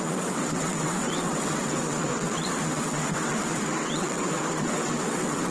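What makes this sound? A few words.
wind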